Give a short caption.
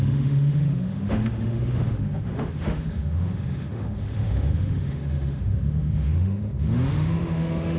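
Demolition derby car's engine revving up and down over and over as the car accelerates, backs up and turns in a dirt arena.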